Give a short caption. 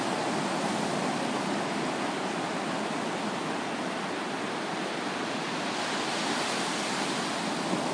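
Ocean surf.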